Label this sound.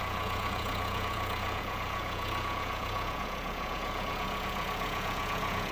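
tractor engine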